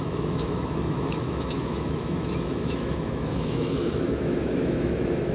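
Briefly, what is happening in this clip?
Steady drone of rooftop air-conditioning equipment running nearby.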